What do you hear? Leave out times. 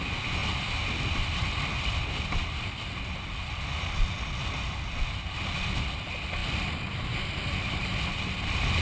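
Wind buffeting an action camera's microphone over the rush and spray of water under a windsurf board planing across chop.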